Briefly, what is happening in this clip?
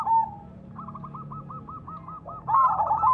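Zebra doves (perkutut) cooing.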